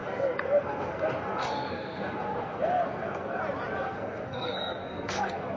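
Background chatter of voices at an outdoor football practice, with a few sharp smacks of footballs being thrown and caught; the loudest smack comes near the end.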